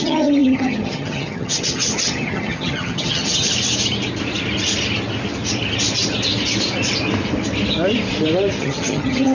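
Birds chirping steadily, with people's voices in the background; a voice rises out of it about half a second in and again near the end.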